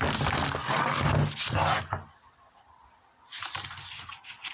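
Clattering and scraping from an old chainsaw being handled and moved about on a workbench, a busy run of quick irregular knocks for the first two seconds, then quieter scraping near the end.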